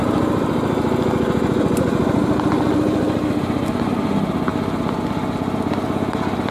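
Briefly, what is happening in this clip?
A small engine running steadily, with a fast even pulse. A few faint sharp clicks are scattered through it.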